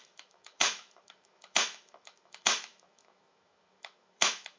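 Homemade HPA airsoft engine in an SR-25 gearbox, run by a solenoid valve, firing five single shots of air about a second apart, each a sharp pop, with fainter clicks between them. The shots are spaced by a semi-auto sniper delay set to 0.6 seconds in its Bluetooth fire control unit.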